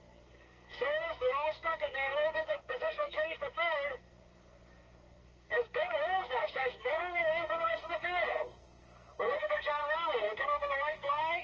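Speech only: a race commentator's voice, thin and band-limited as if through a telephone or radio, talking in four stretches with short pauses between.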